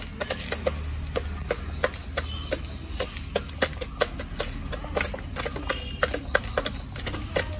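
Chickens pecking feed from a plastic feeder tray: quick, irregular beak taps, several a second.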